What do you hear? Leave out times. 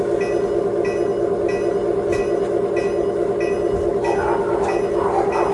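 Simulated diesel locomotive engine sound from an MRC Symphony 77 model-railroad sound system: a steady drone with a regular pulsing beat, opening with a short horn note.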